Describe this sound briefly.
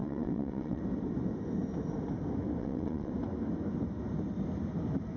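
NS ICM intercity electric multiple unit rolling through the station at speed, with a steady heavy wheel rumble and clatter over the rails.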